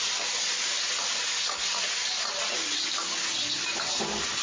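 Diced chicken and vegetables sizzling steadily in a hot wok as the sauce reduces, with a metal ladle scraping and knocking against the wok; several sharp clicks from the ladle from about one and a half seconds in.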